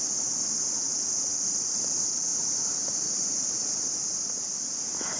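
Steady, high-pitched drone of a chorus of insects, unchanging throughout, over a faint low rushing background.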